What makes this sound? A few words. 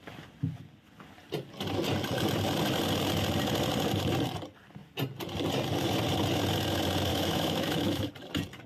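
sewing machine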